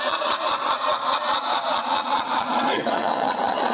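Live rock band playing: electric guitar and a drum kit, with drum hits in a fast, even beat of about five a second under a dense sustained sound.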